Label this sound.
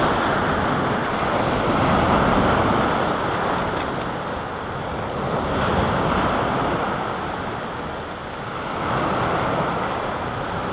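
ocean waves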